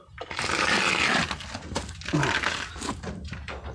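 Scraping, rustling and knocking as a person clambers out of a crawl space through a small access door, loudest about a second in.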